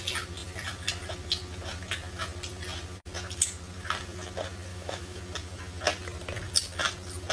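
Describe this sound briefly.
A person chewing food with many short, wet mouth clicks scattered throughout, over a steady low hum.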